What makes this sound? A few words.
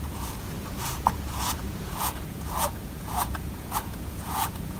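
book slider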